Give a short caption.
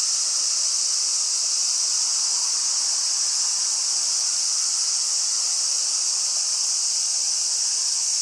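Loud, unbroken, high-pitched shrilling of a summer cicada chorus.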